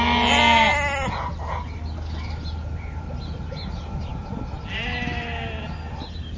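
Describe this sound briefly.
Sheep bleating: about six separate quavering bleats.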